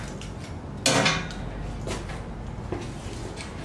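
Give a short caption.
Scattered sharp clacks and rattles of a plastic cable drag chain's links knocking against a slotted galvanized steel tray as the chain is handled and laid into it, over a steady low hum.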